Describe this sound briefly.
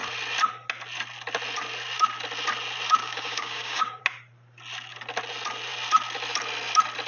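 Herbert Herr cuckoo-quail clock's count-wheel quail train running after the hour is tripped by hand.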